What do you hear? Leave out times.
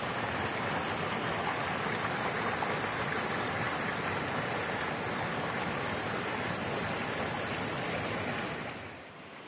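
Small waterfall pouring over rocks into a stream pool: a steady, loud rush of water.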